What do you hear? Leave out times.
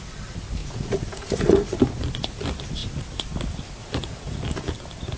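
Kittens playing on a fleece blanket and a cardboard box: soft scattered taps, scrabbles and small clicks of paws and mouthing.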